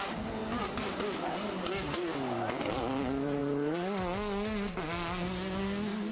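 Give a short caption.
Peugeot 208 rally car's turbocharged four-cylinder engine at full racing pace.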